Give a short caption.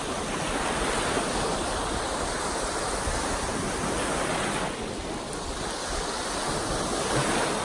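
Choppy lake waves breaking in rows and washing up a sandy shore, a continuous rush of surf that swells and eases with each set. Low wind buffeting on the microphone runs under it.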